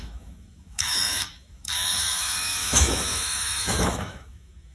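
Cordless electric hair clipper switched on twice in short buzzes, then run for about two seconds with a steady buzz.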